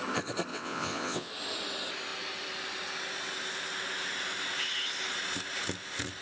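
Vacuum cleaner running steadily with its hose nozzle pressed against a cat's fur. In the second half the suction sound pulses about three times a second.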